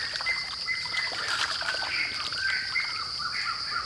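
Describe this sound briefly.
Forest streamside ambience: a steady high-pitched insect drone, birds calling in rapid repeated runs, and water splashing at times as someone wades and grabs in the shallow stream.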